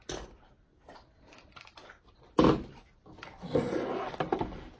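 Hard plastic shell of a Fisher-Price Laugh & Learn Dance and Play Puppy toy being pulled apart and handled. A few light clicks, then a sharp plastic knock about two and a half seconds in, followed by about a second of scraping and rattling.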